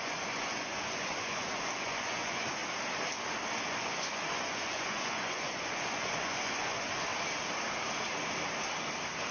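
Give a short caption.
Heavy rain pouring steadily, an even hiss of water falling on streets and rooftops.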